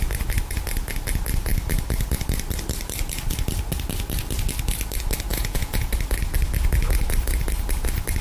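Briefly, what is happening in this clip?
Fingernails rapidly scratching and tapping a small hard plastic object held close to the microphone: a dense, fast run of fine ticks that goes on without a break.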